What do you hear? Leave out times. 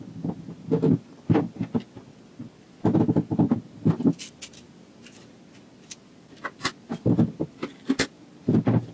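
Hand assembly of a wooden clamp: painted wooden parts knocking on the workbench and steel bolts, washers and nuts clinking as they are fitted. The sounds come as scattered separate clicks and knocks.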